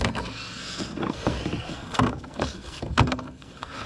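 Knocks and clatter on a fishing kayak as a just-landed fish and gear are handled, with a noisy rush at the start and a run of sharp knocks after.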